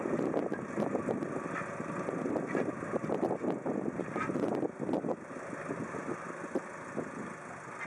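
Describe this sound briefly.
John Deere 8430 tractor's six-cylinder diesel engine running steadily under load while pulling a disc cultivator through stubble.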